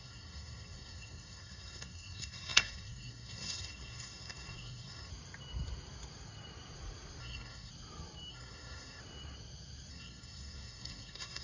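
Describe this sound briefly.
A steady chorus of forest insects, with one high call that pulses regularly, over soft rustling and crackling of dry grass and split bamboo being handled.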